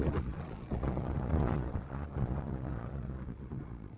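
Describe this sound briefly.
Wind buffeting the microphone on a moving motorcycle, with engine and road noise underneath.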